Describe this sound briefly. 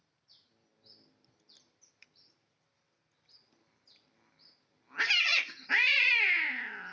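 Male domestic cats yowling at each other in a territorial standoff.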